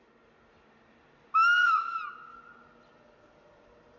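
Horn of an approaching Matterhorn Gotthard Bahn train: one short, loud, high blast about one and a half seconds in, with a slight dip in pitch, trailing off over the next second.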